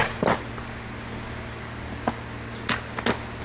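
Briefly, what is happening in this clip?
Quad roller skates knocking and clattering on a hard floor.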